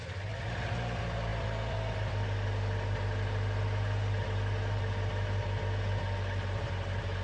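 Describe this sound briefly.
Toyota AE86's four-cylinder engine idling steadily, heard from underneath at the exhaust joint between the pipe and the catalytic converter, which is fitted with new homemade gaskets.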